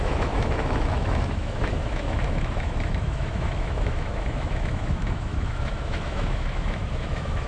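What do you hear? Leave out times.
Car driving over cobblestones: a steady low rumble of tyres and vehicle noise, with wind buffeting the camera microphone.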